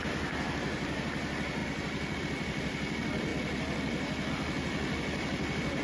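A motor or engine running steadily, with a low, even, rapid throb.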